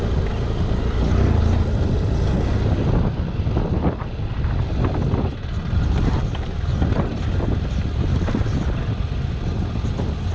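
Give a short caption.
BMW F800GS parallel-twin engine running with a steady low note while the motorcycle rides over a rocky dirt trail, with frequent knocks and rattles from the rough ground.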